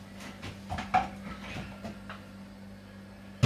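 Scattered light clicks and knocks of kitchen utensils being handled at the counter over a faint steady hum, with one short loud burst near the end.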